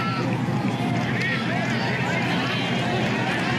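Steady stadium sound of a live football play: a murmur of spectators and distant players' voices and shouts from the field, with no single loud event.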